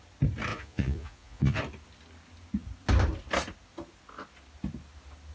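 Interior bathroom door being swung and handled: a string of short knocks and thuds, the loudest two close together about three seconds in.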